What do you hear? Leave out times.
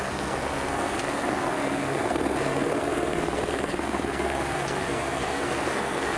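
Escort motorcycles and team cars with roof-rack bikes passing close by in a steady stream behind a cycling peloton, their engines running under a constant wash of tyre and road noise.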